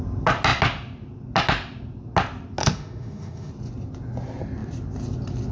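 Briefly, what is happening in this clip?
Trading cards being handled on a table.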